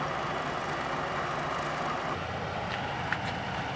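Steady outdoor background noise with a low rumble, like distant traffic, broken by a few faint short clicks.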